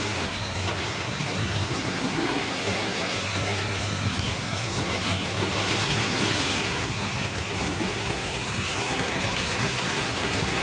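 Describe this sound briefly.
N gauge model trains running on the layout's track: a steady whirr and rumble of the small locomotive motors and wheels on the rails, with a constant low hum underneath.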